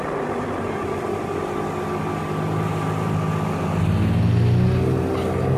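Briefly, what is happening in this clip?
Outboard motor driving a small boat at speed.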